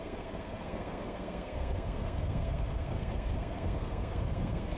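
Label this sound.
car engine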